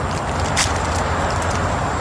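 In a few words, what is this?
footsteps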